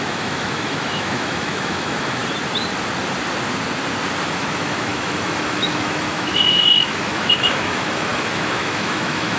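River floodwater rushing and foaming through the open sluice gates of a barrage, a steady, loud rush. About six and a half seconds in, two short bursts of high beeps, like a vehicle horn, stand out above it.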